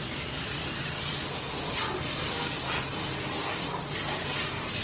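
Steady hiss of a water spray during a car engine-bay wash.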